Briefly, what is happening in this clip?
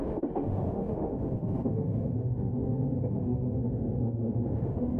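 Running noise of a JR Central 315 series electric train heard from inside the motor car: a loud, steady rumble of wheels on rail and the traction equipment while under way.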